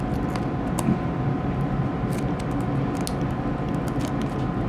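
A few faint clicks and light rustles from hands working a small piece of clear packing tape, over a steady background hum.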